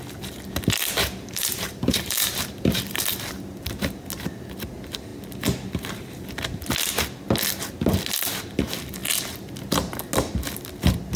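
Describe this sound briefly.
Thick bingsu slime full of small plastic beads and foam beads being squeezed and kneaded by hand, giving irregular crunchy crackles and pops in quick clusters.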